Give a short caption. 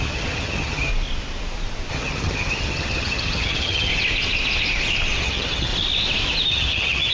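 Wild songbirds singing in the forest, overlapping high chirpy phrases.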